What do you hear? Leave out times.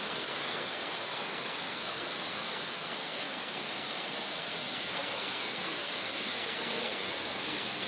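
A waterfall's steady rush of falling water, growing slowly louder.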